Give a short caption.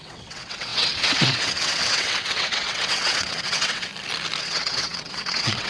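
Plastic wrapping film on a coil of solar cable crinkling and rustling as the cable is handled and pulled from the coil.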